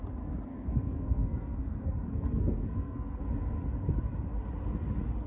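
Wind buffeting the microphone over the low, steady rumble of an approaching CSX freight train, its EMD SD70MAC diesel locomotive leading, still some way off.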